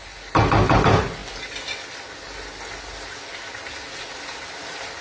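A few quick knocks of a wooden spoon against the pan as it is set down, about half a second in. The frying pan of pasta sizzles faintly after that. Near the end comes a short sliding rush as the pasta is tossed in the nonstick pan.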